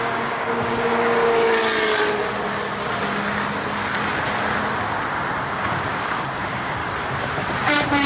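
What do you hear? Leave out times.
Continuous freeway traffic: steady tyre and engine noise from many lanes of cars and trucks.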